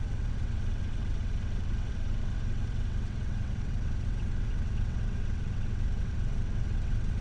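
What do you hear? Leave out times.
Vehicle engine idling steadily, a constant low hum heard from inside the car's cabin.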